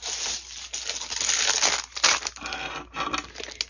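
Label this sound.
plastic bag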